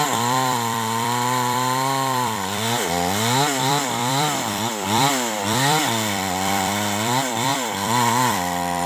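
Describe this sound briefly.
Small two-stroke chainsaw cutting into the trunk of a large albizia tree. Its engine pitch rises and falls over and over as the chain works in the cut.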